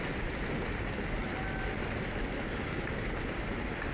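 Steady hiss of city street ambience, with distant traffic and a couple of faint ticks.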